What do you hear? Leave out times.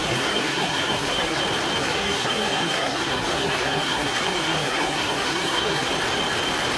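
Large multi-cylinder stationary diesel engine running steadily at speed, a dense rapid firing with a steady high whine over it.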